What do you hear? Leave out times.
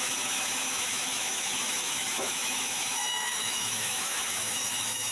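Large sawmill band saw running with a steady, loud hissing whir while mahogany is sawn into planks.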